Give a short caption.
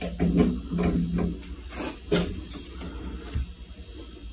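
A torque wrench with socket and extension working the crankcase bolts: faint scattered clicks and taps.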